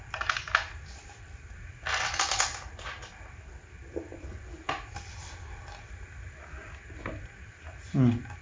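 Handling noise from a display stand's flat round base as it is moved and turned by hand: scattered light clicks and knocks, with a longer rubbing scrape about two seconds in.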